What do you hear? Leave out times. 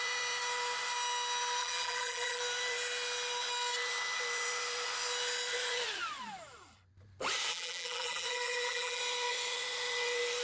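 Makita trim router running at full speed with a steady high whine and hiss as it routes a ledge around a pickup hole in the archtop guitar's spruce top.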